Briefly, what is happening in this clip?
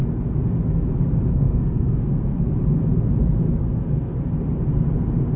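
A car's steady low driving rumble of tyres and engine, heard from inside the cabin while cruising on an open road.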